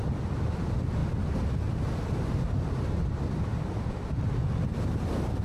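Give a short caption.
Steady road and wind noise of a car driving, mostly a low rumble with a faint hiss above it.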